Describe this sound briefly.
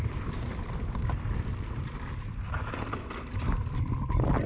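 Wind buffeting the microphone of a camera on a mountain bike, in uneven gusts, over the crunch and rattle of the tyres and frame on a sandy dirt trail. A faint steady high tone runs underneath.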